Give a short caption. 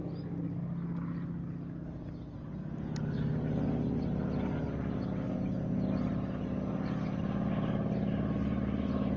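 Propeller aircraft engines droning overhead.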